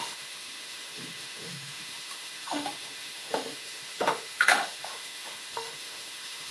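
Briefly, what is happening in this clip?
Chopped tomatoes and boiled eggs frying in a metal kadai with a steady low sizzle.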